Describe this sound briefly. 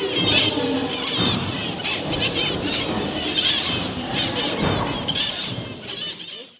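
Many caged finches, zebra finches among them, chirping and calling over one another in quick short notes, with a low hubbub underneath.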